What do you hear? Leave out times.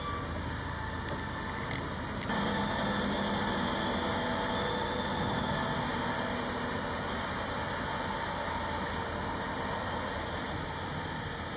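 Diesel engine of a Volvo FL road-rail truck running as it moves slowly along light-rail tracks.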